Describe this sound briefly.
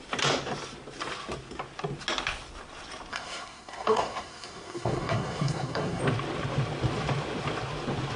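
Clicks, taps and knocks of a paper pianola roll and its cardboard box being handled and the roll being fitted into the player piano's spool box.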